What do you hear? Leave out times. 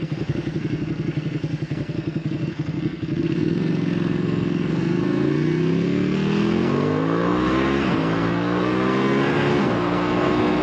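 Ducati Panigale V2's L-twin engine through an Akrapovic exhaust.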